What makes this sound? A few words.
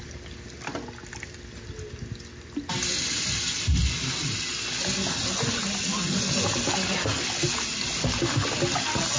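water tap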